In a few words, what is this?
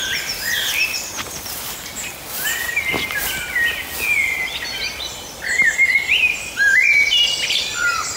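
songbird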